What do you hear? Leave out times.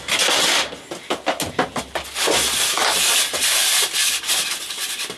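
Large 4×8 wooden sheets being handled on a stack: rough scraping and rubbing as a sheet slides, broken up by sharp knocks and clatters of wood on wood.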